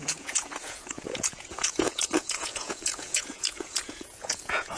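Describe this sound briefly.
Close-miked eating: wet chewing and mouth clicks.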